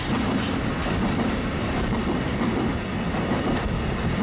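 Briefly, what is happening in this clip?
ÖBB Siemens Vectron electric locomotive and its intermodal container wagons passing close by, the wagon wheels clattering over the rails in a steady, loud run of noise with occasional sharper clicks.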